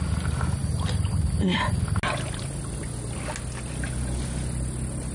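Steady low hum of a water pump's engine running, with small sloshes and clicks of hands working in shallow muddy water. A short voice-like cry rises and falls about one and a half seconds in.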